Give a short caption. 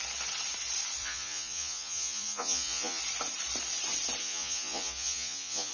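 Chopped onion and green chilli sizzling in hot oil in a metal kadai with a steady hiss.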